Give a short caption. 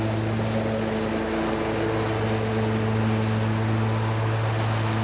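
Toro 6000 Series zero-turn mower running at a steady pitch while mowing tall, thick grass.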